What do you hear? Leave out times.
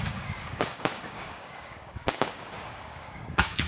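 Fireworks going off: a few scattered bangs.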